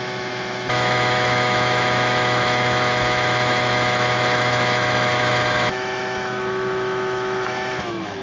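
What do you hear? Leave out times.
Toshiba laptop's sealed cooling fan running with a steady, loud buzzing rattle, the noise of a fan whose bearing wants lubricating.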